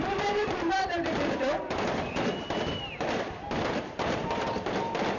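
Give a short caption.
A dense, continuous run of sharp pops and cracks over shouting voices.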